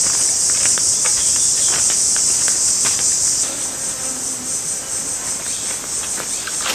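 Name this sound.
insects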